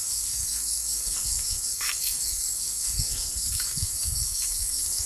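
Steady high-pitched chorus of insects chirring, with a few soft low thumps about halfway through.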